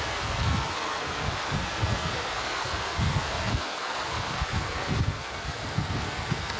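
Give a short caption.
Mountain stream running steadily over rocks.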